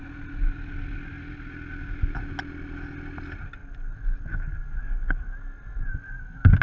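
Motorcycle engine running steadily under rumbling road and wind noise, with a few sharp clicks and a short loud burst of noise near the end.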